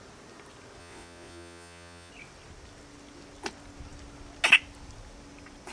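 Young puppies being bottle-fed milk: mostly quiet suckling, with a faint click about three and a half seconds in and one short, high squeak about four and a half seconds in.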